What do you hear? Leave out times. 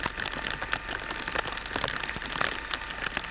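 Steady rain falling, a dense crackle of many small drops.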